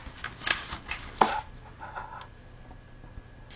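Hands handling a cycling helmet and a pair of sunglasses: light plastic taps and clicks, with one sharper click about one and a half seconds in. A soft scrape follows, then a brief rustle near the end.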